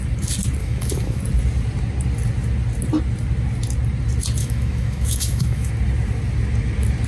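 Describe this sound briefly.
Small wood cooking fire crackling, with scattered sharp clicks and pops as the embers are raked with a stick, over a steady low rumble.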